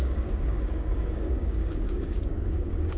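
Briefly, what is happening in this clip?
Car engine and road noise heard from inside the cabin while driving.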